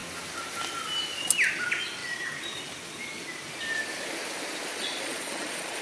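Forest ambience: wild birds giving scattered short whistled calls, with a quick falling whistle about one and a half seconds in, over a steady background hiss.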